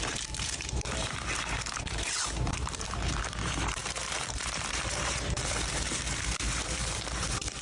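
Bubble wrap and a clear plastic sleeve crinkling and crackling as they are handled and wrapped around a small package.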